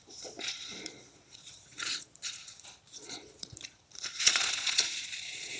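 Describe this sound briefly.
A frozen pink bath sponge being bitten and chewed.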